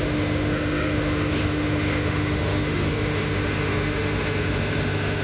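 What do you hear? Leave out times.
Aquarium pump running.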